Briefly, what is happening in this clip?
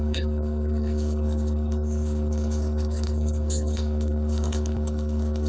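Soft clicks, taps and rustles of paper and a bamboo skewer being handled on a wooden table, over a steady low hum.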